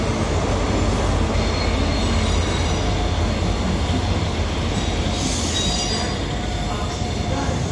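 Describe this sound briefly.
GWR InterCity 125 coming into the platform.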